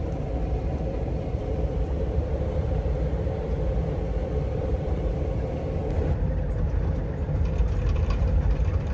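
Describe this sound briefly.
Motorhome running on the road.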